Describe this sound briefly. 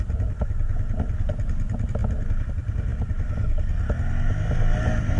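An ATV engine running under way over a steady low rumble.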